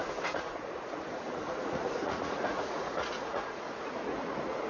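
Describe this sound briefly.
Steam-hauled passenger train passing close by: a hissing rush as the steam locomotive goes past.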